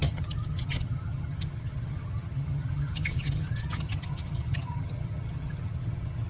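Scattered sharp clicks and scrapes of a long-tailed macaque's hands and feet on tree bark as it climbs, bunched near the start and again around the middle, over a steady low rumble, with a few faint short chirps.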